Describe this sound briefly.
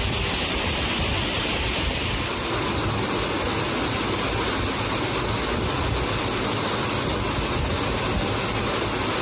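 Waterfall plunging into its pool: a steady, even rush of falling water, with wind buffeting the microphone in low, uneven gusts.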